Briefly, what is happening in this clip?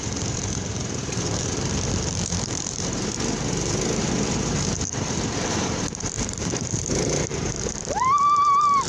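Golf cart driving over rough grass: a steady running noise with rattling from the cart's body and frame.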